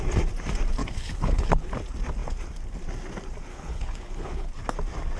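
Mountain bike riding noise on a GoPro: wind buffeting the microphone and a low rumble of tyres over rough trail, with scattered knocks and rattles from the bike.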